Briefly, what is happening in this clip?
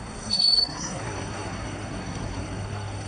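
Hybrid non-step city bus pulling away past the listener, its engine running with a steady low drone.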